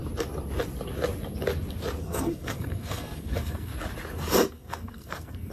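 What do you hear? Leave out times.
Close-miked chewing of a mouthful of rice and spicy curry: wet smacking and clicking of lips and tongue, with the squish of fingers working into curry-soaked rice.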